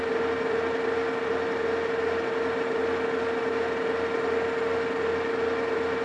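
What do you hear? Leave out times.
Metal lathe running under power feed while its tool turns a taper pass along a metal shaft: a steady whine from the machine over an even hiss, unchanging in pitch and level.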